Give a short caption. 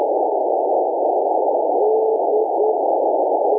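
10 GHz amateur radio beacon DM0TUD heard through an RTL-SDR in CW mode.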